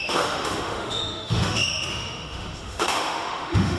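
A squash rally: the ball struck by rackets and hitting the court walls four times with sharp, echoing cracks, while court shoes squeak on the wooden floor.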